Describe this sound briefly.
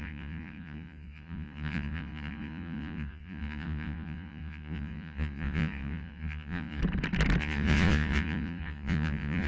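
Mountain bike riding down a dirt forest trail, heard from a camera mounted on the bike: tyres rolling over leaf litter and roots with frequent rattles and knocks from the bike.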